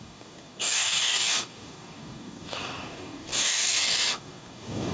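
Nine-week-old barn owl chick giving its hissing begging call: two long rasping hisses a little under three seconds apart, with a fainter one between them. A low rumbling handling noise comes near the end.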